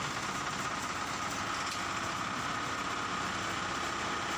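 Fire truck engine running steadily, with a constant high whine over it.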